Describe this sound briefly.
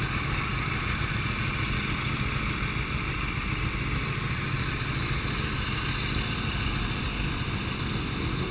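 Group of sport motorcycles riding, heard from one of the bikes: steady engine and road noise.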